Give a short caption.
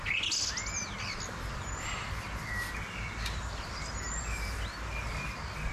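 Birds chirping and calling.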